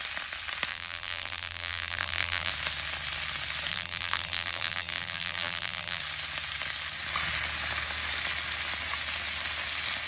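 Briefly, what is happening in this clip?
Chopped cabbage frying in hot oil in a nonstick skillet: a steady, loud sizzle and crackle, with a low hum underneath.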